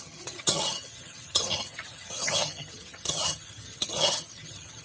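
Metal spatula scraping and stirring bottle gourd leaves in a metal kadai, in repeated strokes a little faster than one a second, over the sizzle of the greens frying in oil at the last stage of the stir-fry.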